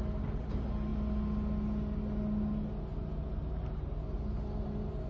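Hitachi hydraulic excavator's diesel engine running steadily close by, a little louder for the first three seconds, then easing off.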